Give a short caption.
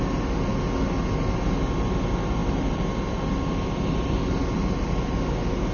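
Steady, even machinery hum with a faint high whine, unchanging throughout.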